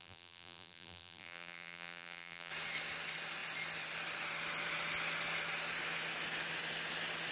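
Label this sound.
welder, angle grinder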